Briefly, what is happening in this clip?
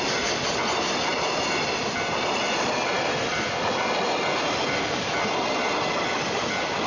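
Container freight train's flatcars passing close at speed: a steady loud rumble with wheels clacking over the rail joints.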